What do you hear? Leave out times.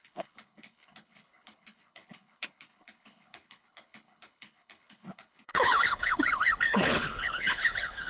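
A cat's paws tapping over and over on a mirror.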